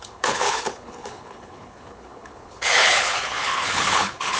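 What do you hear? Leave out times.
Clear plastic packaging being handled: crinkling rustles and small plastic clicks as a model airliner is lifted out of its plastic tray.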